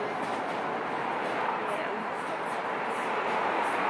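Loud, steady roar of downtown street noise, swelling slightly near the end.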